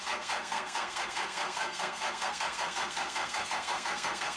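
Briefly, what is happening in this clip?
Cold start at 22 degrees of a 5.9-litre 12-valve Cummins inline-six diesel with a P7100 injection pump, heard at the tailpipe.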